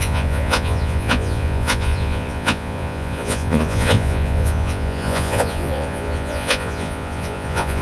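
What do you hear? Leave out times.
Scattered sharp plastic clicks and knocks, about nine in all, from a car's centre console armrest lid and storage bin being handled, over a steady low hum.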